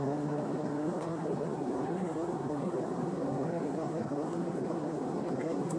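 Steady low rush of airliner cabin noise from the engines and airflow, with a couple of faint clicks near the end.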